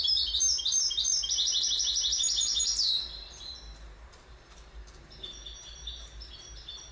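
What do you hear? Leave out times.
European goldfinch singing: a run of twittering phrases.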